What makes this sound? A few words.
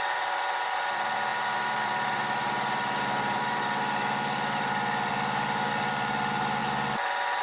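band saw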